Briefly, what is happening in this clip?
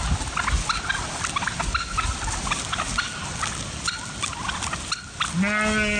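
Sheep grazing.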